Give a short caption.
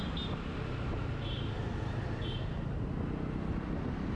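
Steady road traffic noise, a dense rumble of passing vehicles, with a few brief high-pitched beeps or chirps.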